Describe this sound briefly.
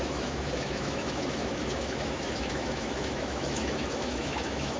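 Aquarium filter running, with a steady sound of moving water in the tank.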